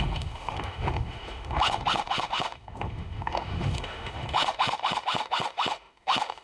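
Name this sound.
footsteps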